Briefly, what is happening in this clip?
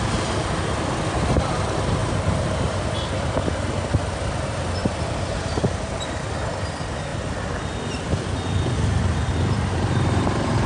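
Steady wind and road noise from riding a motorcycle, with the bike's engine running underneath and a few sharp knocks along the way.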